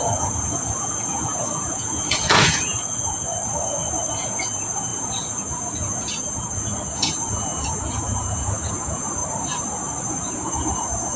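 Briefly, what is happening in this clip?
Arrows striking a foam target boss on a wooden stand.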